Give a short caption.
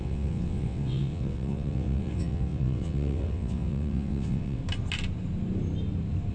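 Metal fork and spoon clinking against a plate.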